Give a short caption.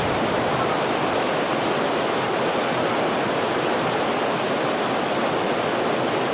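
Heavy downpour of rain pouring steadily, an even unbroken rushing noise.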